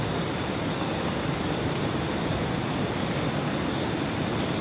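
Tropical rainforest ambience: a steady even hiss with a continuous high insect drone, and a few faint high bird chirps about two and a half seconds in and again near the end.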